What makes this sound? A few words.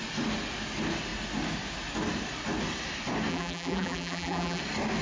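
steam locomotive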